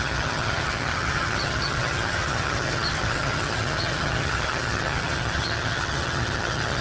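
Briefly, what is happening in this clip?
Steady outdoor background noise: a low rumble under an even hiss.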